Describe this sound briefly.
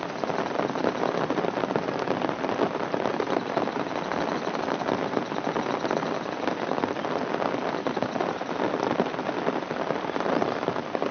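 Torrential rain falling steadily, a dense patter of drops hitting hard surfaces that masks everything else.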